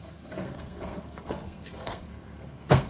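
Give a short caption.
Steady high insect chirring, with scattered knocks and thuds.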